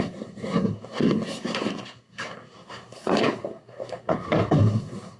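A cardboard phone box being handled: rustling and scraping as the phone on its tray is slid out of the box, with several sharp knocks as box and phone meet the wooden desk, the loudest about one and a half, three and a half and four and a half seconds in.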